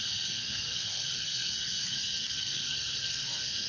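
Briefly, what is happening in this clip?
Steady, unbroken chorus of insects in the forest: a continuous high-pitched buzzing trill.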